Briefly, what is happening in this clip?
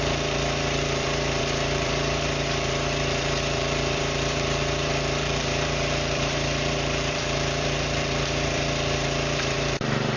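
A water pump's engine running steadily with a constant droning hum.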